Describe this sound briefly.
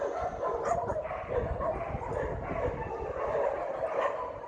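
A group of dogs barking and yipping over one another in a continuous, overlapping chorus.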